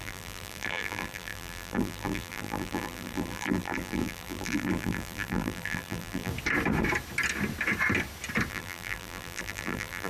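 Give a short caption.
Crabs moving on a wire crab trap and its bait cage underwater, heard through a GoPro's waterproof housing: irregular clicks, taps and scrapes.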